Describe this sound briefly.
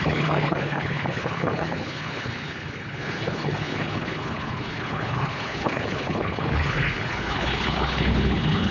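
Diesel container truck passing close on the road.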